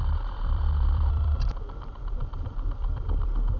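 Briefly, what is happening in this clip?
Car cabin sound while driving in heavy rain: a steady low engine and road rumble with rattles.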